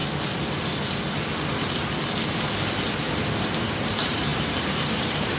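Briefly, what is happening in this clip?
Salmon steak frying in oil in a cast-iron skillet: a steady sizzle with small irregular pops and crackles of spitting oil.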